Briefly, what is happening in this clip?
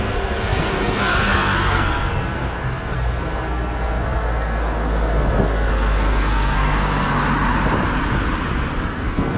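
City street traffic.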